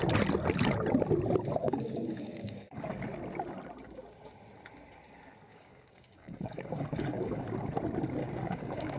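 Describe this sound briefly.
Scuba diver's exhaled bubbles gurgling out of the regulator, heard underwater.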